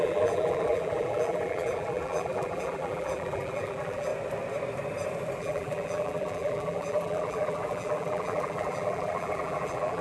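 Lionel O-gauge freight train running on three-rail track: the steady rolling rumble of the cars' wheels over the rails, easing slightly over the first couple of seconds and then holding even.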